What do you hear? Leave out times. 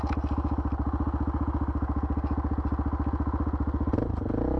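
KTM 525 XC quad's single-cylinder four-stroke engine starting and settling into a steady idle.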